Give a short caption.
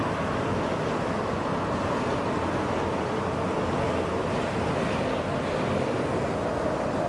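Steady street traffic noise.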